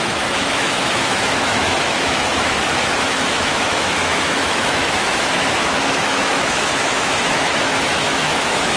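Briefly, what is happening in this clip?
Heavy rain falling on an umbrella held over the microphone, a steady even hiss, mixed with traffic on the wet road.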